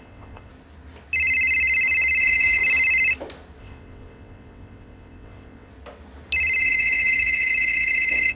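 A home telephone ringing unanswered: two rings, each about two seconds long, the first about a second in and the second about six seconds in.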